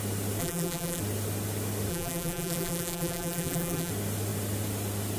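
Steady in-flight cabin drone of a Lockheed WC-130J Hercules's turboprop engines and propellers, heard from inside the aircraft: an even hiss over a low, unchanging hum.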